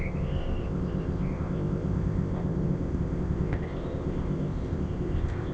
Dieselstr, Neukölln, Berlin - allotment, evening ambience
summer evening ambience at abandoned allotments, some activity in the street, voices, drone of an airplane. the area along the planned route of the A100 motorway is closed and fenced since a while, but it seems that families recently moved in here, and live under difficult conditions, no electricity, water etc.
(Sony PCM D50, DPA4060)
Deutschland, European Union, 8 July 2013, ~22:00